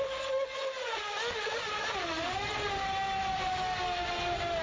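Radio-controlled speedboat's motor whining as it runs on the water, with a low rush of water under the hull. The whine holds steady, wavers and dips about a second in as the throttle changes, then settles and slowly falls.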